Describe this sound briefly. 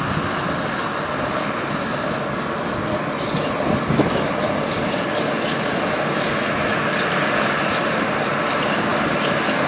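New Holland T5060 tractor's diesel engine running steadily as it pulls a working Massey Ferguson 124 small square baler, growing slightly louder as it draws closer. Over the engine the baler's mechanism clatters.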